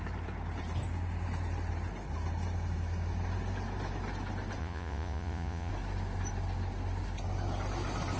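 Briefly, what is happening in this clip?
Diesel engine of heavy earthmoving machinery running steadily under load, a deep drone with clanking from the work.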